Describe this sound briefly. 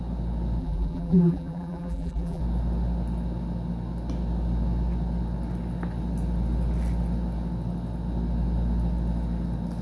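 Biting into and chewing glazed fried chicken, with faint clicks now and then, over a steady low background rumble.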